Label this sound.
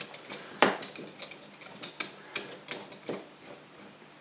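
screwdriver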